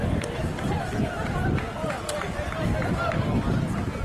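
Indistinct talking voices with an irregular low rumble underneath.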